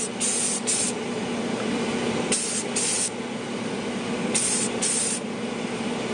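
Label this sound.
spray can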